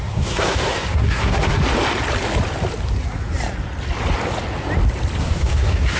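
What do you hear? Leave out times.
Wind buffeting the microphone in uneven low rumbles, over a steady outdoor hiss that swells a few times.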